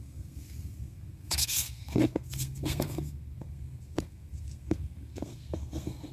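Handling noise: scattered light clicks and rustles, the sharpest about one and a half and three and a half seconds in, over a low steady hum from an air conditioner running in the room.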